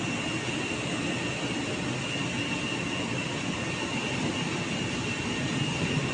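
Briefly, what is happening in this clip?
Bubble-type fruit washing machine running: water churning and frothing in its steel tank over a steady machine drone, with a thin high whine.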